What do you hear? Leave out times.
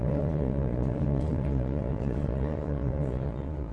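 Commuter train running at speed, heard from inside the carriage: a steady rumble of wheels on track with an electric motor hum.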